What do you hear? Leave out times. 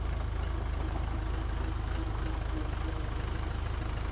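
Tractor engine running steadily with a low, even rumble.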